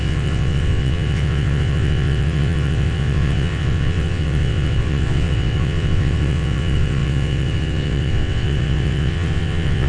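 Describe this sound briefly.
Indian Challenger's V-twin engine running steadily as the motorcycle cruises along a dirt track, its engine note holding nearly even throughout.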